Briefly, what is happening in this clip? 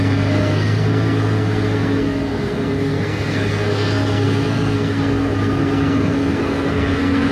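A large material handler with a grab running as it swings its boom to unload coal.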